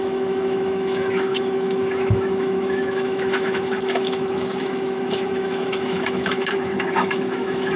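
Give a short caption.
Scattered light metallic clicks and clinks of hand tools and metal parts being handled, over a steady hum.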